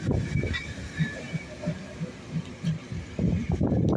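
Passenger coaches rolling past at low speed, their steel wheels thumping rhythmically over rail joints. The clatter grows louder near the end as a group of wheelsets passes.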